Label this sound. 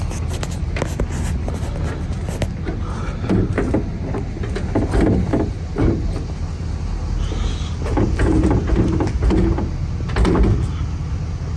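knocks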